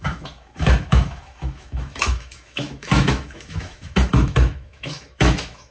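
Plastic water bottle being flipped and landing on a tabletop again and again: a string of irregular thuds and knocks, sometimes two in quick succession, as it bounces and topples.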